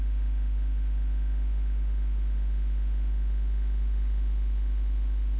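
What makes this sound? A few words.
mains hum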